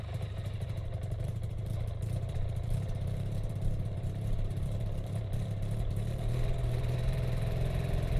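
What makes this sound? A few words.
aircraft engine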